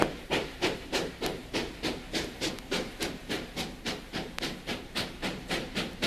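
Steam locomotive working steadily, its exhaust chuffing in an even rhythm of about four beats a second, heard from an old vinyl record.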